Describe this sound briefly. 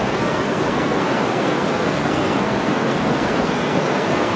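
Steady rushing blizzard wind, an even noise without distinct gusts.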